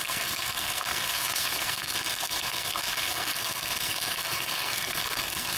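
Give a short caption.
Catfish pieces frying in butter in a pan over a campfire, sizzling steadily with scattered sharp crackles and clicks.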